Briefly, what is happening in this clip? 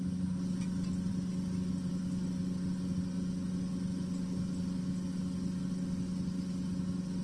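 Boat engine running steadily at low revs, a constant low drone.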